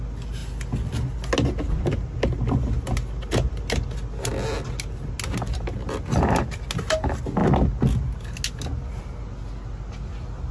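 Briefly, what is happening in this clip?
Hands fitting aftermarket turbo-style AC vents into a plastic dash trim bezel: scattered plastic clicks, knocks and rattles as the vents are pushed in and twisted until they click into place, over a steady low hum.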